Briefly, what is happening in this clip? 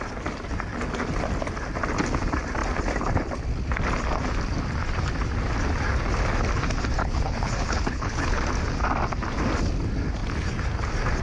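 Mountain bike riding down a rough dirt trail: steady wind rush over the camera microphone with the rattle and knocks of the bike and tyres over the ground.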